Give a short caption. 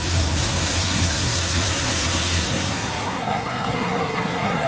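Sikorsky S-97 Raider compound helicopter's coaxial main rotors and pusher propeller running, a steady low rotor chop.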